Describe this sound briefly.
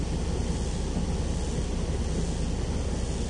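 Truck engine idling steadily, heard from inside the cab, with an even hiss over it.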